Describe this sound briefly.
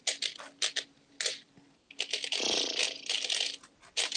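Moyu 15x15 puzzle cube being turned by hand: quick runs of plastic clicking and clacking as its layers are twisted, broken by short pauses.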